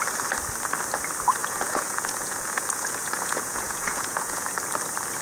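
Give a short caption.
Rain falling on a lake: a soft, steady patter of drops with many scattered, irregular plinks.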